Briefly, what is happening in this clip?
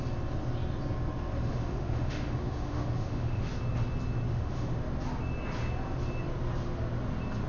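Steady low machine hum of refrigerated drink coolers and their fans, with light handling clicks.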